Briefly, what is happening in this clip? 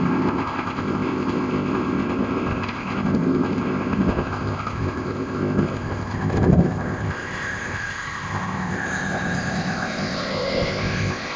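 GP123 petrol engine of a large-scale RC aerobatic plane with RE2 tuned exhausts, running on the ground with a propeller. It settles to a steady run, its revs wobble up and down briefly.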